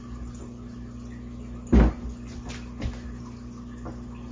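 A wooden nightstand set down onto a laminate countertop as paper is slipped under its legs: one sharp knock about two seconds in, then a lighter one a second later.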